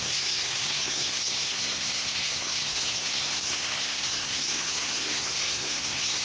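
Rain falling steadily onto a flooded street and its standing water: an even hiss of drops.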